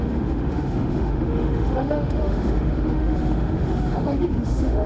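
Loud, steady rumble of a passenger bus in motion, engine and road noise heard from inside the cabin, cutting in suddenly just after the start. Faint voices sound under it.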